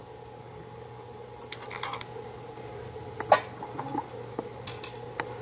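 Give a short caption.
Small plasma flame arc on a Collins transmitter's electrode, working as a flame speaker: a steady hum with irregular sharp crackles and clicks.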